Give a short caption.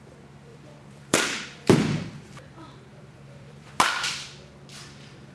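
Softball bat hitting softballs: sharp cracks that fade quickly.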